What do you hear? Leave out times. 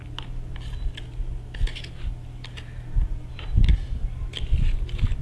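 Plastic chopsticks stirring and picking through a pile of instant noodles on a clear plate, a scatter of light, sharp clicks as the sticks tap the plate.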